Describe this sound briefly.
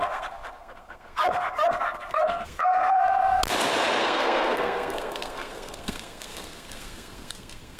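A squirrel dog barking treed at the foot of a tree, a sign that it has a squirrel up the tree.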